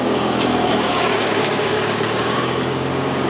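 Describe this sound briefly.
Ride-on lawn tractor engine running steadily while towing a lawn sweeper.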